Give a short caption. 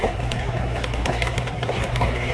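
Electric food processor running, chopping raw stew beef. A steady motor hum, with an irregular clatter of meat chunks knocking against the blade and bowl.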